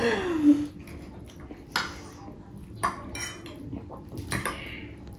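Eating utensils clinking and scraping against dishes during a meal, three or four short separate strokes about a second apart.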